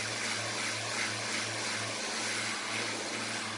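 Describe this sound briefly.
Pressure washer running with its wand spraying water against a house wall: a steady low hum under an even hiss of spray.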